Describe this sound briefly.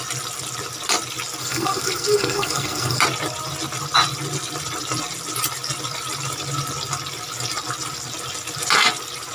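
Metal ladle clinking and scraping against a metal wok of simmering chicken adobo, a few sharp taps scattered through, over a steady low hum.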